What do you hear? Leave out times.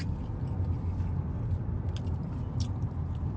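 A person biting and chewing pizza close to the microphone, with scattered sharp mouth clicks, over the steady low rumble of a car driving.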